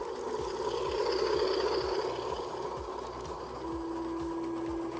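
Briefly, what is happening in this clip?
G-scale model train, a locomotive hauling tank wagons, running past close by: the rumble of its wheels on the track swells to a peak and fades, with regular clicking throughout.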